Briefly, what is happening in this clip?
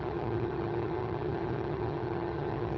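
John Deere combine's diesel engine running steadily close by, with a steady whining hum over it.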